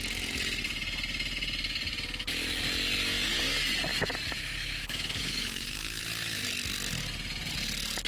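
Motocross bike engine revving hard as it is ridden round the track, its note rising and dropping again and again, with rushing wind noise over it.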